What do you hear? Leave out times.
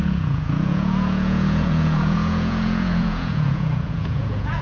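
Honda NC750X parallel-twin motorcycle engine pulling away at low speed.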